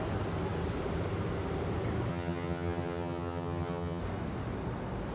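City street ambience: a steady low rumble of traffic and engines, with an even hum underneath.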